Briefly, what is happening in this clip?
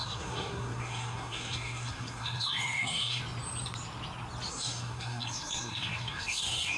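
A flock of small birds chirping and singing together, a busy run of short chirps and gliding whistles that comes in clusters, over a faint steady low hum.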